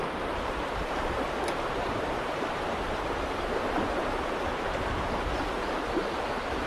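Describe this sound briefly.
Mountain river rushing steadily over rocks.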